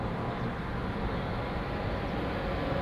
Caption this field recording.
From the station hall, Through the underground road, Walk to the station platform